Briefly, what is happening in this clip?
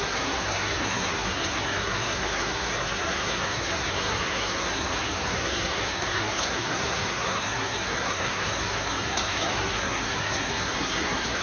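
Steady rain falling, with scattered sharp taps of drops hitting the fabric patio umbrella overhead.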